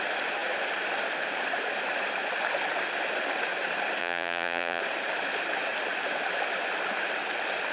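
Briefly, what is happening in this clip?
Shallow creek water running steadily over a flat rock slab in a small cascade, an even rushing babble.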